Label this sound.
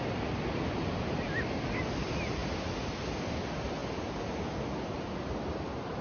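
ocean surf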